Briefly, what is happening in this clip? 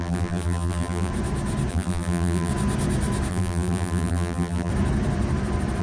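Pencil scratching on paper while shading, over a steady low hum.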